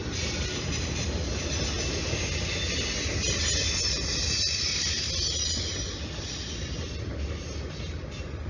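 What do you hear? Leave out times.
Freight cars rolling past, a low rumble under high-pitched wheel squeal.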